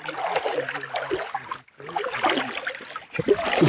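A low, indistinct man's voice talking over the steady hiss of flowing river water, with a bump of phone handling near the end.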